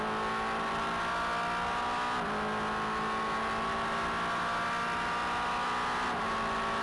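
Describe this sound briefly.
Formula Renault 2.0 race car's four-cylinder engine heard from the cockpit, accelerating hard out of a corner and up through the gears: the pitch climbs steadily, with a short drop at each of four upshifts that come further apart as speed builds.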